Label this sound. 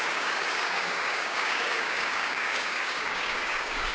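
audience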